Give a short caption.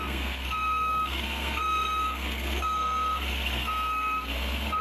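Caterpillar wheeled excavator's diesel engine running under load, with the bucket scraping and clattering through dirt and stones.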